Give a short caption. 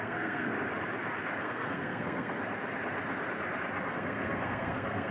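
Twin-engine jet airliner on approach, a steady jet engine rumble and whine that grows slightly louder as it nears.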